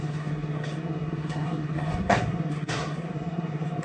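Microwave oven running with a steady low hum, and a short clack about two seconds in.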